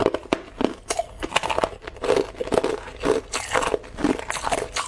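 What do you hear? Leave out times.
A person biting and chewing hard, clear ice cubes: irregular crunches and cracks as the ice breaks between the teeth, coming in quick runs throughout.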